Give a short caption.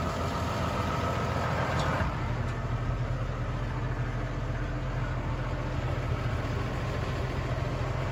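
New Holland T7.225 tractor's six-cylinder diesel engine idling steadily.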